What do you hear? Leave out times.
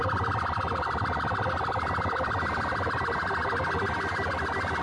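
Very loud siren-like wail blasted through a stack of horn loudspeakers, warbling rapidly and unbroken, with a steady low drone underneath.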